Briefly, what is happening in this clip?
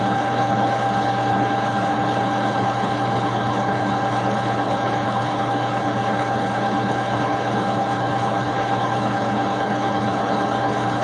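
Milling machine running steadily.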